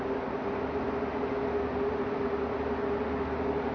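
Steady hum of a ventilation fan running, with two steady low tones over an even rush of air.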